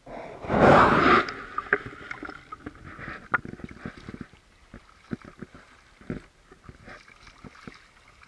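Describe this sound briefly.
Muffled underwater quiet.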